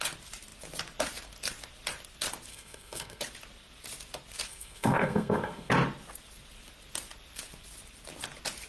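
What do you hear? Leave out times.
Oracle cards being shuffled by hand.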